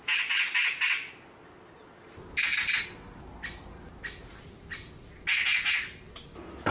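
A bird's harsh chattering calls, three short bursts of rapid repeated notes with a few faint single calls between them. A loud thump comes about three-quarters of the way through.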